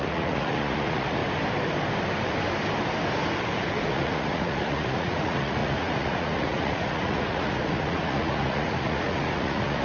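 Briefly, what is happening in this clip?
Steady, even noise of large ocean waves breaking on a reef and washing in.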